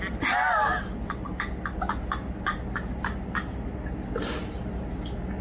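A brief high-pitched laughing squeal, then a string of soft mouth clicks while drinking from a small plastic bottle, and a short puff of breath about four seconds in.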